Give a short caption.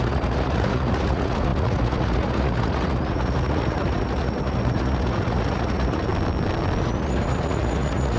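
Loud rush of airflow and motor noise heard from the onboard camera of a 3D-printed SR-71 radio-controlled model aircraft in flight.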